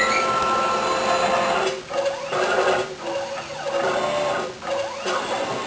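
Stepper motors of a CNC router whining as they drive the axes along ball screws. The pitch glides up and down with each move, and the sound dips briefly a few times between moves.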